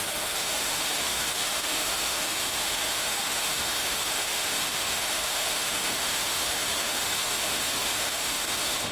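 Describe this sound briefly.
Front-loading washing machine taking in water.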